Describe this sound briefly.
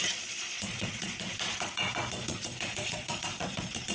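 A spoon stirs and scrapes crumbly curdled milk in a stainless steel pan on the stove, with quick irregular scrapes and knocks over a light sizzle as the curds cook down into milk kova.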